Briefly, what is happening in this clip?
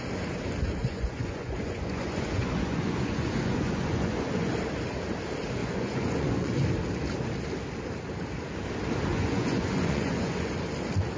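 Small sea waves washing against shoreline rocks, with wind rumbling on the microphone. A few short thumps stand out.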